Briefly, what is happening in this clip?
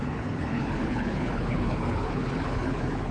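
Steady low rumble of city traffic.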